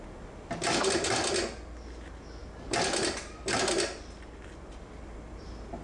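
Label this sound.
sewing machine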